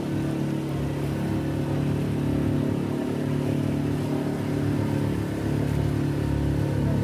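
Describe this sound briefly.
Engine of a small open tour boat running steadily at cruising speed, an even, low drone with some water and wind noise beneath it.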